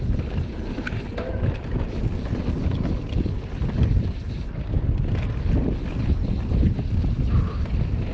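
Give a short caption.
Wind rushing over the camera microphone and mountain-bike tyres rumbling over a dirt trail during a fast descent, with a few light rattles from the bike.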